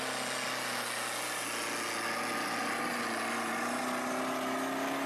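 Off-road Suzuki 4x4 on a steep dirt bank with its winch line taut, the engine held at steady high revs under load with a constant whine. The pitch dips briefly near the end and rises again.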